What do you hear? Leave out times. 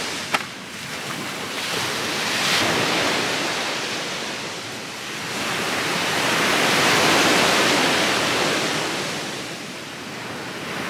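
Surf breaking on a beach.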